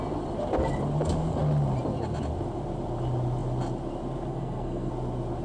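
Suzuki Jimny 4x4's engine running at low speed as it crawls along a forest dirt track. The engine pitch rises about a second in, then settles. A few knocks come from the body and suspension early on.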